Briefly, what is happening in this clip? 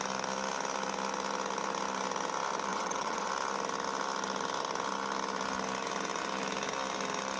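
The engine of an RC Sbach aerobatic model airplane running on the ground, its propeller spinning.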